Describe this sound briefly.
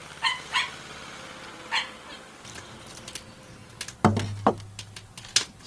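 Earthenware pots and bowls being handled and set down: a string of knocks and clinks.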